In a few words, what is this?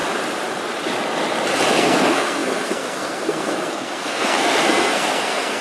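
ambient noise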